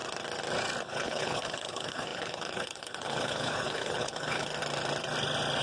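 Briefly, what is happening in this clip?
Scroll saw running steadily, its blade cutting through a wooden bowl blank along a curved pattern line.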